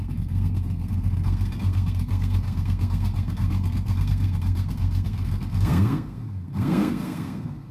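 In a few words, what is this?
car exhaust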